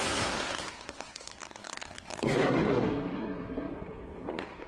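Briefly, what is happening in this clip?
Funke Crackerschweif (gold cracker) firework rocket.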